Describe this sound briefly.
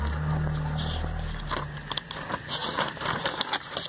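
Glossy catalogue pages being handled and turned by hand: repeated crinkling, scraping and soft paper clicks.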